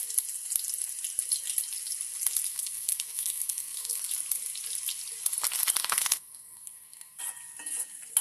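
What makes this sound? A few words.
frying food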